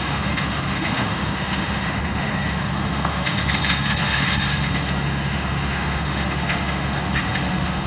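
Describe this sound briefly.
Vervaet self-propelled slurry tanker's diesel engine running steadily while its pump throws a jet of water, a constant low engine hum under the steady hiss of the spray.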